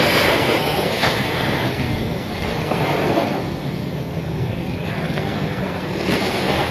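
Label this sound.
ocean waves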